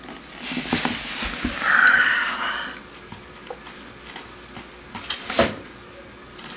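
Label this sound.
kitten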